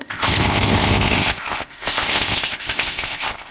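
A short laugh, then a deck of oracle cards being shuffled by hand: a dense burst of riffling about half a second in that lasts about a second, followed by lighter, crackly shuffling.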